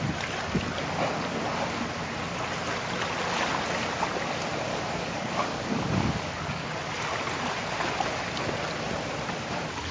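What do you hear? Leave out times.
Wind noise on the microphone over the steady wash of river water and passing boats.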